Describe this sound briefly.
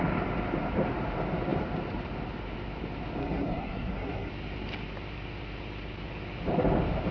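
Thunder.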